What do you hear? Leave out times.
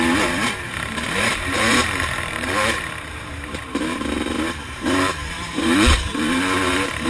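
Dirt bike engine revving up and down repeatedly as the rider throttles on and off around a motocross track, heard from a helmet-mounted camera with wind rumble on the microphone.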